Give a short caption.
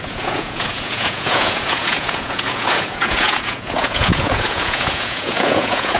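Dry, rotting oil palm frond bases and trunk fibre being torn and broken apart by hand.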